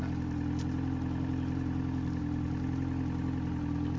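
An engine running steadily at an even speed, without revving.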